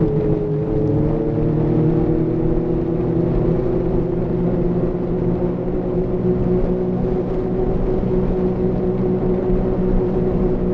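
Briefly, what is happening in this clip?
Ski-Doo Renegade Enduro snowmobile's 900 ACE Turbo three-cylinder four-stroke engine running steadily while riding along a trail.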